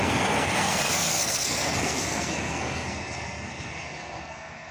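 East Midlands Railway Class 222 Meridian diesel multiple unit passing by, its wheel-on-rail running noise and underfloor diesel engines fading steadily as the train draws away.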